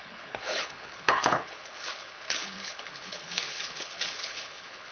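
Trading-card pack being opened and handled by hand: a string of sharp crinkles and clicks, the loudest about one and a half seconds in.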